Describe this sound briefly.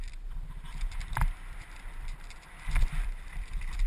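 Trek Remedy 8 full-suspension mountain bike descending a dirt and gravel trail at speed, heard from a helmet-mounted camera.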